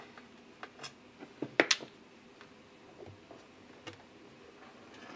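Scattered light clicks and taps of a screw being taken out and a battery charger's case being handled and pulled open, with one sharper knock about one and a half seconds in.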